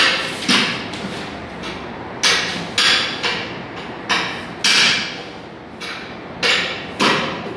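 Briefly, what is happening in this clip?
Irregular knocks and clunks from sofa parts being handled and fitted together, about a dozen sharp hits with a short ring, spaced unevenly.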